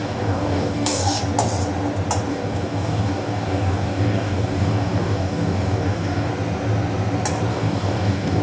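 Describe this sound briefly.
Perforated steel skimmer clinking and scraping against a stainless steel kadai, many short metallic clicks, over the steady sizzle of egg-dipped bread slices deep-frying in hot oil.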